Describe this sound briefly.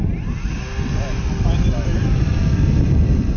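Wind rumbling on the microphone, with a faint steady whine from a radio-controlled model glider's motor as it climbs away.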